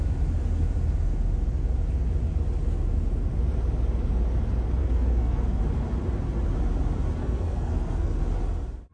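Steady low rumble of a ferry under way, with wind buffeting the microphone. It cuts off suddenly near the end.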